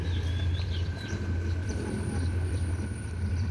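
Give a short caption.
Steady low rumble of an idling diesel locomotive, with a thin high whine slowly falling in pitch.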